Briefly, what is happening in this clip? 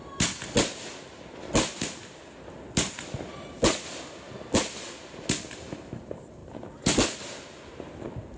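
Aerial consumer fireworks going off.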